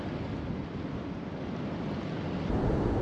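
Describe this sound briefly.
Ocean surf washing and breaking against coastal rocks, a steady rushing noise, with wind buffeting the microphone.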